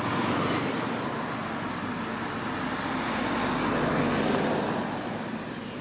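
A road vehicle passing, a steady rush of engine and tyre noise that swells about three and a half seconds in and fades away near the end.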